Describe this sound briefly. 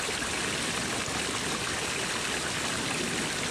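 Water pouring from stone dragon-head spouts in steady arcs and splashing into a lily pond: a continuous, even splashing.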